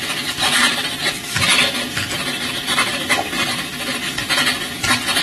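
Steel fine fountain-pen nib of a Waldmann Two-in-One writing quickly on grid notebook paper: a faint, irregular scratching of the nib, stroke by stroke across the page.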